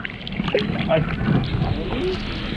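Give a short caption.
A camera plunging into seawater.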